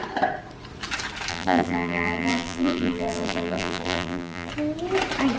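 Kitchen clatter: scattered light clinks and knocks of utensils, a can and a blender jar against each other and the counter while ingredients are added.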